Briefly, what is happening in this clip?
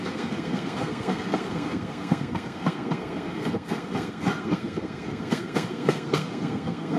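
Passenger coach of a heritage railway train running along the track, heard from the carriage window: a steady rumble with a rapid, uneven clickety-clack of the wheels.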